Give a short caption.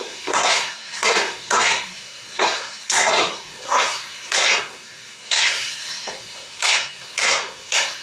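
Steel ladle scraping and clanking against a metal kadai as chopped potato, tomato, onion and carrot are stir-fried.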